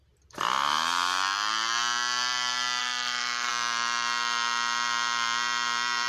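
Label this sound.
model engine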